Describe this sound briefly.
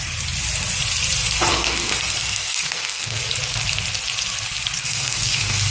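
Onions sizzling in hot oil in a wok, with a slotted metal spoon stirring and scraping in scattered clicks.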